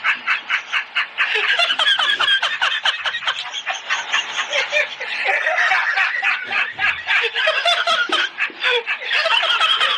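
High-pitched laughter in rapid pulses, about six a second at first, then a denser, unbroken run of laughing that stops just after the end.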